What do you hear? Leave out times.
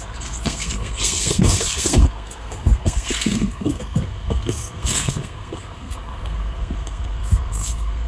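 Cardboard shipping box being opened by hand: scattered knocks and taps on the carton, with rustling and tearing as the taped flaps are pulled open and the inner box is lifted out.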